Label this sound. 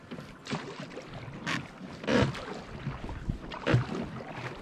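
canoe paddle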